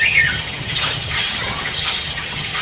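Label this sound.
bulbul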